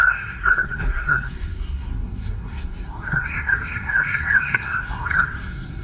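Repeated high chirping animal calls, several short notes a second, in two bouts: one that fades about one and a half seconds in and another from about three seconds to five and a half.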